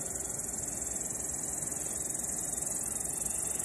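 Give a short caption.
Steady, high-pitched chorus of crickets trilling continuously.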